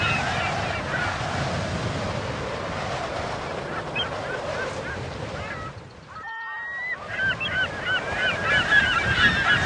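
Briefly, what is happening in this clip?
A large flock of flamingos calling, many short overlapping calls forming a continuous chorus.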